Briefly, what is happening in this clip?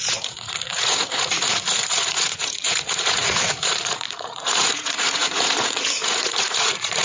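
Continuous irregular crinkling and rustling, as of material being handled and scrunched.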